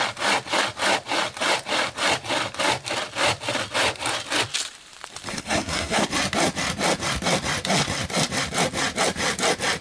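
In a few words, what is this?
hand saw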